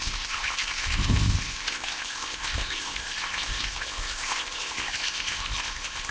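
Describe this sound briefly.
Water welling up through the open multiport valve of a pool sand filter, whose lid and spider gasket are off, and trickling and splashing down the outside of the tank in a steady watery hiss.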